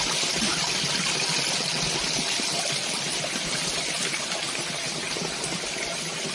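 Shallow mountain stream running steadily over rocks, a continuous watery hiss that grows slightly fainter toward the end.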